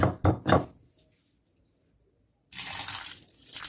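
Wooden pestle crunching broken slate pencils in a stone mortar, a few quick strokes in the first second. After a pause, water is poured into the mortar near the end, a steady splashing pour.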